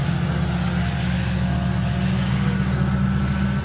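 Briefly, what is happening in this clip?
Metrolink commuter train's diesel locomotive passing close and moving away, its engine giving a steady low drone over the rumble of the wheels on the rails.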